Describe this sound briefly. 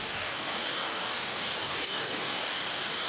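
Steady outdoor hiss.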